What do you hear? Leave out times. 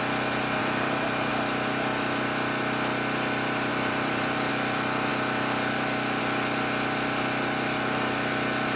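Champion 3800-watt dual fuel portable generator's single-cylinder engine running steadily under the load of a window air conditioner; its note holds even as the draw ramps up.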